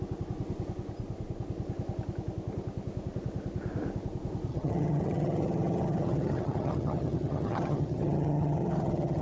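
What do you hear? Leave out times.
Motorcycle engine at low speed, the throttle opened in short surges and let back to idle as the bike crawls through slippery mud, losing traction.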